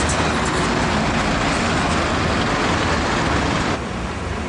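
Steady outdoor city noise, an even hiss over a low rumble like distant road traffic, which drops abruptly to a quieter hum about four seconds in.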